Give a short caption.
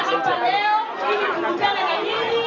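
Speech only: a voice talking without a break.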